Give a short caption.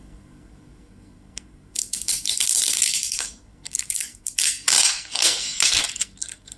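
The red plastic cap of a glass Kikkoman soy sauce dispenser bottle being twisted and handled.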